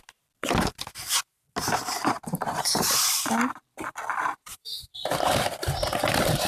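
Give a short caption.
Toy packaging being torn open and handled, in irregular bursts of ripping and crinkling with short pauses between them.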